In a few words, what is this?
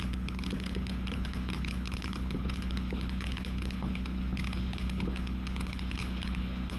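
firework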